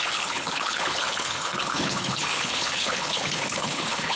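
Kitchen tap running into a pot of soaked chickpeas while a hand swishes and rubs them in the water to loosen the skins. Near the end, water pours over the pot's rim into a stainless steel sink.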